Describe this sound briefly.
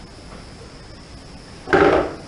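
Unpacking a metal detector: a cardboard box insert and plastic detector parts are lifted out and set down on a tabletop. Several irregular knocks and clicks.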